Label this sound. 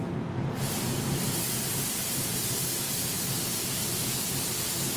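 fog machine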